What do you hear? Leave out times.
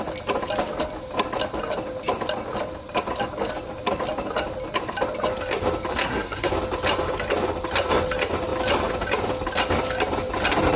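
Heavy mechanical metal-forming press running.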